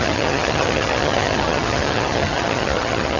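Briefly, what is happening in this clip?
Heavy tropical rain falling steadily on a wet street: an even, continuous hiss.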